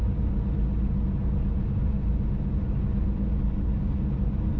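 Steady low drone of a semi-truck's diesel engine and road noise heard from inside the cab while cruising on the highway.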